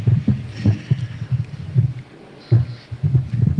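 Microphone handling noise through a PA: a run of irregular low thumps and bumps as the mic on its boom stand is adjusted, with a short lull a little after halfway.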